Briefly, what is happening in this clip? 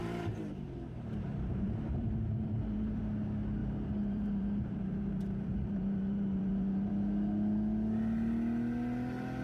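Nissan Skyline GT-R's turbocharged RB26 straight-six, heard from inside the cabin, accelerating through two gears.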